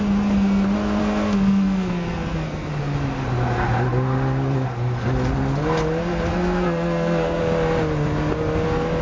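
A Fun Cup race car's engine heard from inside the cockpit. It runs at high revs, then drops in pitch in steps as the car brakes and downshifts for a slow corner. It holds low through the turn, then climbs again as the car accelerates out about five and a half seconds in.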